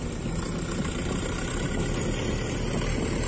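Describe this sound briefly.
JCB backhoe loader's diesel engine running steadily as the machine moves over loose soil.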